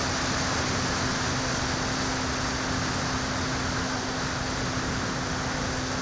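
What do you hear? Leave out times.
Wind rushing over a camera mounted on a small propeller aircraft in flight.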